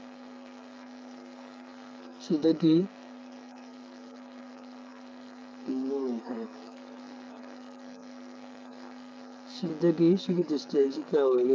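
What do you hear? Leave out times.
Steady electrical mains hum: a constant buzz made of many evenly spaced overtones, with the strongest low drone. A few short bursts of a voice break in over it.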